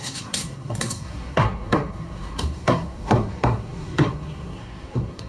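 Butcher's cleaver chopping mutton on a wooden chopping block: a run of sharp, irregular chops, about ten of them, roughly one every half second.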